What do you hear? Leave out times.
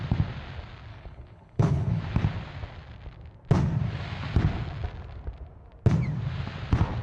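Aerial firework shells bursting in steady succession.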